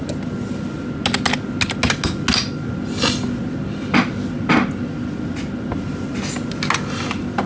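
Computer keyboard keystrokes: a quick run of several clicks, as in typing a login password, followed by a few scattered single key clicks.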